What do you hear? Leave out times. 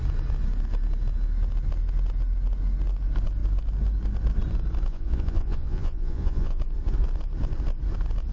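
Steady low rumble of a car driving, picked up by a dashcam microphone inside the car, with frequent small clicks and crackles over it.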